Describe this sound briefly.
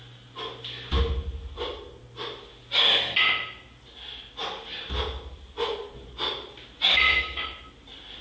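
A kettlebell lifter breathing hard through a set of double-kettlebell jerks, with quick breaths and sharp, loud exhales.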